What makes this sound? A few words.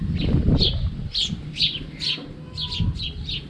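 sparrow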